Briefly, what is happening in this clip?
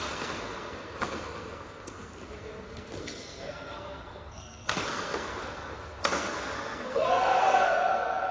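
Badminton rackets hitting a shuttlecock in a rally.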